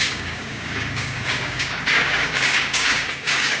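A large sheet of flip-chart paper rustling and crackling as it is lifted and turned over the pad, with louder crinkles in the second half.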